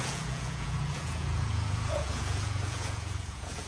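A motor vehicle's engine running, a low steady hum that swells a little midway and then eases off.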